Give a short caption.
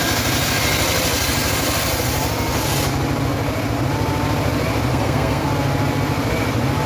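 Engine of a homemade circular log saw running steadily at constant speed.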